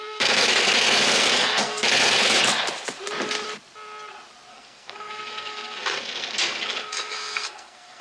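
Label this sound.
gunfire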